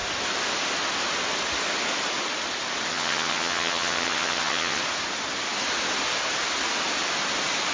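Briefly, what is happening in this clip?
Steady rush of a river running over rocks, an even hiss that swells and eases a little.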